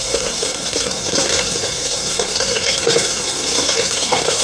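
Mustard seeds frying in hot oil in a stainless-steel pressure cooker: a steady sizzle with scattered small pops and crackles.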